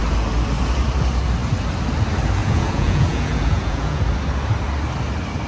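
City street traffic: cars passing on the road beside the sidewalk, a steady wash of noise with a heavy low rumble.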